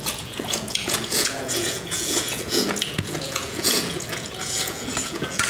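People eating with their hands: wet chewing and lip-smacking mixed with irregular small clicks and squelches as rice is worked on the plates.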